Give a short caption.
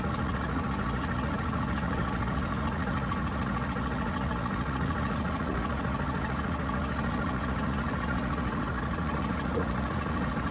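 Large engine running steadily at low speed: an even, unbroken drone with a deep hum.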